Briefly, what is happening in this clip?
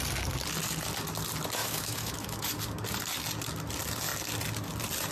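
Plastic cling wrap crinkling as it is peeled by hand off a tray of mushrooms.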